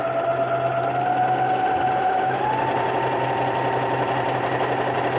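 Elgin Genius Plus JX4035 domestic sewing machine running at steady speed, stitching a decorative zigzag pattern (the K stitch) in fabric, its motor whine stepping up slightly in pitch about halfway through.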